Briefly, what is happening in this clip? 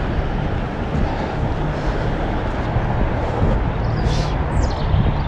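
Steady traffic noise of a town street, with a low engine hum.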